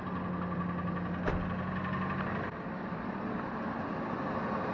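Ford 5.4 L Triton V8 idling just after a cold start, with a bit of a rattle and clatter that doesn't sound overly healthy. A single sharp knock comes about one and a half seconds in.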